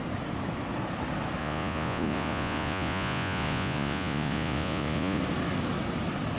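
Fire department paramedic ambulance driving past close by: steady engine and road noise, growing louder as it passes, with no siren. The sound cuts off suddenly near the end into a different, steadier noise.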